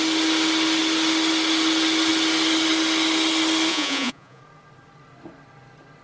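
Countertop jug blender running at full speed through frozen peaches and basil, a steady motor whine over a loud rushing noise. It stops suddenly about three and a half seconds in.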